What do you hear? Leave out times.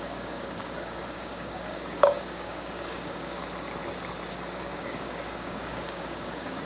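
Pot of rice porridge simmering in hot-pot broth with a steady hiss.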